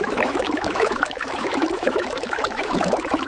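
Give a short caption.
Gentle lake waves: a steady wash of many small splashes and trickles, even throughout with no large surges.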